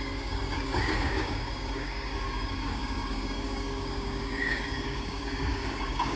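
Distant garbage truck's diesel engine running with a steady low hum. Two short sharp knocks sound, about half a second in and near the end.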